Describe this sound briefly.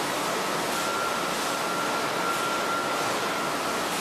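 Steady, loud machine noise of a 5-gallon bottle handling and bottling line: a dense, even hiss with a faint high whine and scattered faint ticks and clicks.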